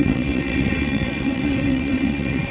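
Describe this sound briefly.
Empty Union Pacific intermodal freight cars rolling through a crossing: a steady low rumble and clatter of steel wheels on rail, with a thin steady high tone riding over it.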